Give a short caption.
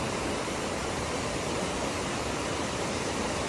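Mountain stream rushing over rocks and small cascades: a loud, steady rush of water.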